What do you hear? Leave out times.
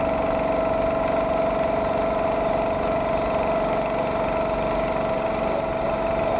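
Small gasoline engine of a homemade motorized rail cart running steadily under way, with a strong steady tone.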